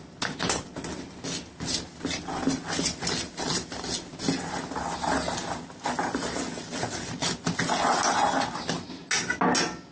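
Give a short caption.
Wire whisk beating thick gram-flour batter in a stainless steel bowl: quick, irregular scraping and clicking strokes of the wires against the bowl.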